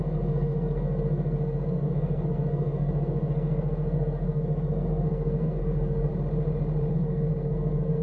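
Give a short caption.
New Holland T6.155 tractor's six-cylinder 6.7-litre FPT diesel engine running steadily while the tractor is driven slowly.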